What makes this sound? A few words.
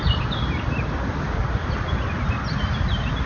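dog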